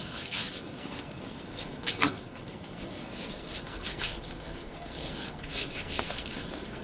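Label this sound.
leaves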